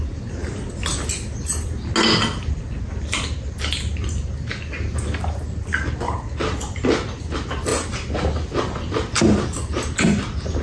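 Eating at a table: metal chopsticks clicking against a stainless serving plate and bowls, with chewing. One sharper clink comes about one and a half seconds in and a few more near the end.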